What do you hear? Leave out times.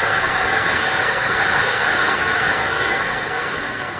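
Riding on a KTM RC 390: wind rushing past a helmet-mounted camera, with the bike's single-cylinder engine running underneath.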